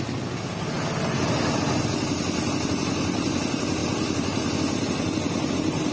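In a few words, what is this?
truck engine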